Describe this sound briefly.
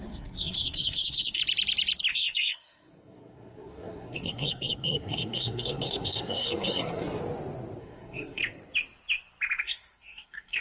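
Birds chirping and calling: varied high chirps and trills in separate stretches that start and stop abruptly, with some insect-like buzzing.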